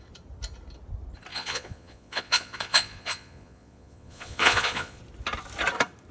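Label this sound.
tree stand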